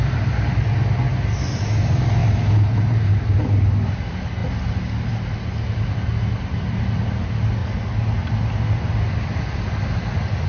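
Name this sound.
engine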